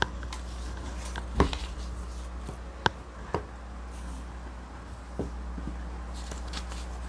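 A handful of short, light knocks and taps as a whiteboard eraser and paper cards are handled and set down on a tabletop, over a steady low electrical hum.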